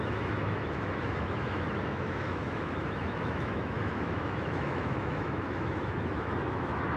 Camino de Hueso, Mercedes, Buenos Aires, Argentina - Del Campo a la Ruta 4
Recorriendo el Camino de Hueso, desde los límites rurales de Mercedes hasta la Ruta Nacional 5
June 2018